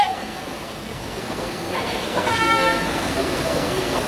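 Echoing indoor swimming-pool din: water churned by swimmers under spectators' voices. A short, wavering high-pitched shout comes right at the start, and a steady one-note sound lasting about a second comes about two and a half seconds in.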